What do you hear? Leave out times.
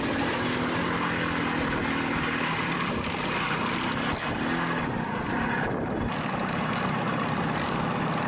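Jawa Babetta mopeds' small two-stroke engines running under a steady rush of noise.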